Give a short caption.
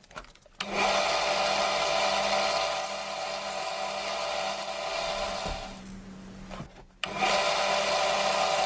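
Small lathe running with a steady motor whine while sandpaper is pressed against the spinning brass lighter part, sanding out rust pits.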